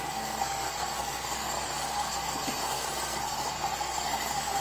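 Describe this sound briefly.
Metal lathe running, its cutting tool turning down a metal workpiece: a steady machine hum with a whine and a hiss of cutting.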